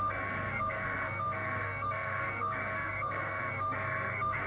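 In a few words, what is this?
buzz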